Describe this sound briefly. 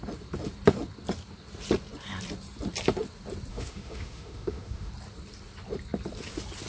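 Scattered knocks, scrapes and rustling of camp cooking gear being handled, as a frying pan is set on a portable gas stove and a knife works on a case.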